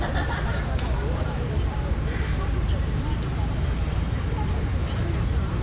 at takasaki public open air swimming pool in the summer afternoon. pool atmosphere interrupted by the houtly end of pool break anouncement and whistles by the life guards
international city scapes - social ambiences and topographic field recordings
21 July